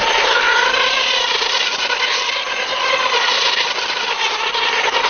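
Traxxas Stampede RC monster truck driving on packed snow and ice: a steady motor and drivetrain whine that wavers a little in pitch, over the hiss of the tyres.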